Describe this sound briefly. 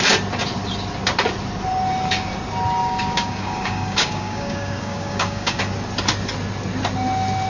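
Inside a passenger train carriage: a steady low rumble of the running train, with scattered sharp clicks and rattles and a few short whining tones.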